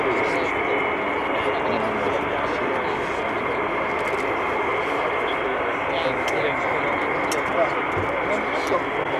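Lockheed U-2S's single General Electric F118 turbofan running at taxi power: a steady jet noise with a high whine held on one pitch.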